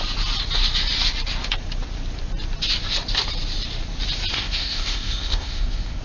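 Book pages being leafed through by hand: a continuous dry paper rustle with several crisp flicks as pages turn over.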